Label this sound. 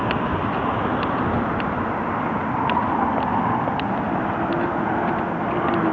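traffic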